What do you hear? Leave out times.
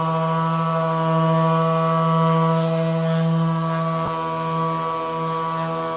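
Handheld electric massage gun running with a steady motor hum while pressed against the upper back, its level dipping slightly now and then.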